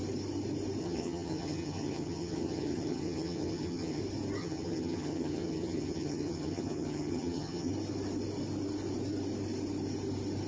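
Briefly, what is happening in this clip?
Airliner engines droning steadily, heard from inside the passenger cabin during the climb after takeoff: a constant low hum under an even hiss, with no change in pitch or level.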